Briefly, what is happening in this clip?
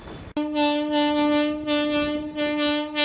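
Passenger coaches of the Deccan Queen rolling past close by, their wheels clicking over rail joints.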